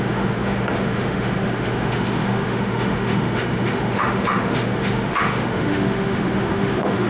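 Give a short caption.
Steady hum of kitchen equipment under a handful of light knocks and clacks from hands working with trays and food.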